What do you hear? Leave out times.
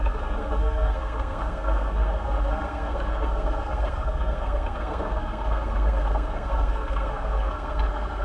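Steady low mechanical hum with a rushing hiss, picked up underwater in an aquarium tank, typical of the tank's water circulation pump.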